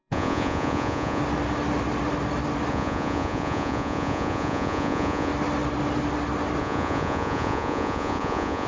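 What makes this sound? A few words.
ferry machinery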